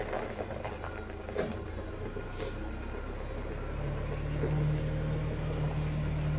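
Tractor engine running steadily, with a single knock about one and a half seconds in and a higher engine note joining about four seconds in.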